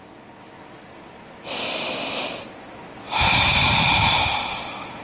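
A person's slow, deep breathing close to the microphone: a quieter inhale a little over a second in, then a longer, louder exhale from about three seconds in.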